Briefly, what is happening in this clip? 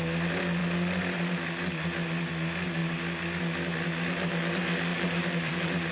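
A scratch-built tricopter's motors and propellers hum steadily in flight, heard from the camera on board.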